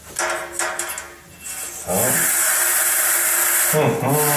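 Plastic-bristle radiator brush scrubbing between the ribs of a sectional heating radiator: a loud, steady scratchy rasp that starts about two seconds in, after a few light handling clicks.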